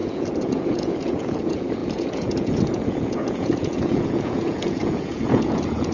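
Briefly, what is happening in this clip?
Wind rushing over the microphone and tyre noise from a bicycle rolling on asphalt, with small rattling clicks from the bike.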